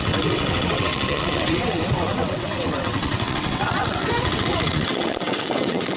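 People talking over a low rumble; the rumble drops away about five seconds in.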